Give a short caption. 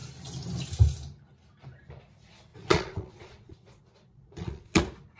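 Kitchen tap running into a sink while dishes are rinsed.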